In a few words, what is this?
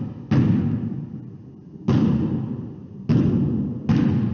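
basketball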